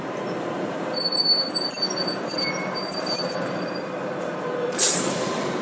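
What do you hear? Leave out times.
Tram running along its rails, the rumble building steadily.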